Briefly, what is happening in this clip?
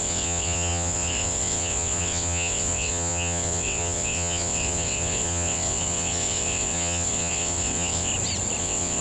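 Evening nature ambience: insects keep up a continuous high-pitched trill while small birds chirp softly and often in the background.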